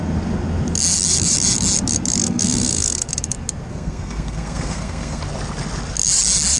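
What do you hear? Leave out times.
Boat motor running steadily under a fishing reel's drag, which buzzes out line in two stretches.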